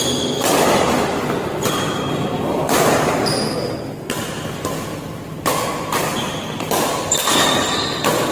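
Badminton rackets striking the shuttlecock in a fast doubles rally: about a dozen sharp hits, one every half second to a second, some with a brief ringing ping from the strings, echoing in the hall.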